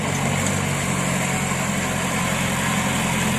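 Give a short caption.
Diesel engines of a mud-stuck dump truck and a small crawler bulldozer running steadily.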